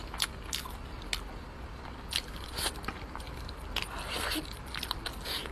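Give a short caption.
Close-miked eating of braised pork in sauce: scattered short clicks and brief wet bites and chews as a piece is handled and bitten.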